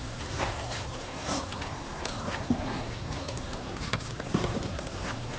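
Outdoor ambience with scattered light clicks and knocks and faint bird calls.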